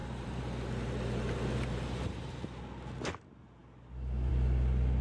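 Hood of a Mercedes-Benz S65 AMG shut with a single slam about three seconds in, over a steady low hum. The hum drops away briefly after the slam and comes back louder about a second later.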